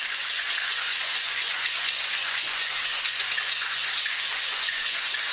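Ice rattling hard inside a stainless steel cocktail shaker shaken continuously, a dense, steady rattle that stops at the end.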